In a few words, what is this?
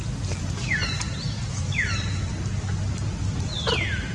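monkey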